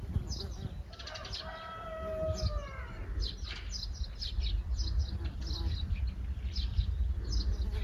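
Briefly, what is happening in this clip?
Small birds chirping in many short calls over a steady low rumble.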